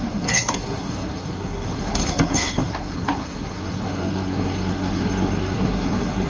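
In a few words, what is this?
excavator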